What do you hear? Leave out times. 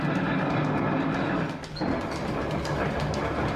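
Belt-driven 1897 metal planer running off the line shaft, a steady clatter of flat belts, pulleys and gearing.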